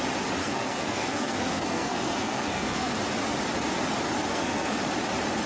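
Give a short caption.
Small waterfall pouring into a rock pool: a steady rush of falling water.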